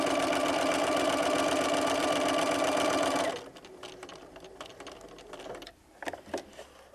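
Bernina sewing machine stitching steadily at speed, running a scant eighth-inch basting seam down a folded fabric strip. The stitching stops suddenly about three and a half seconds in, followed by a few faint clicks and rustles.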